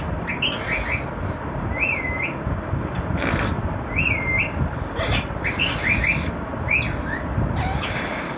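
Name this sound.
parakeet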